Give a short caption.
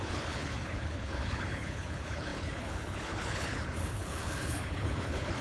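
Norfolk Southern intermodal freight train's double-stack container cars rolling past at close range: a steady heavy rumble of steel wheels on rail, with repeated clicks over the rail joints.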